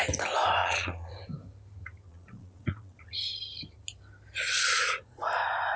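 Close-miked whispering into an ASMR microphone, with a few soft clicks as metal chopsticks break into a fried egg's yolk.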